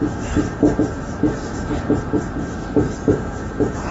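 Marker pen writing on a whiteboard: faint, short, irregular strokes, two or three a second.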